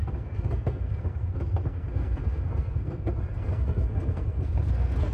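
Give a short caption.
Narrow-gauge steam train running, wheels clacking over the rail joints.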